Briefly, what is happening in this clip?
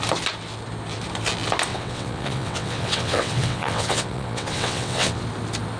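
White foam and plastic packing wrap being handled and pulled off a new e-bike: irregular crinkles and sharp clicks, over a steady low hum.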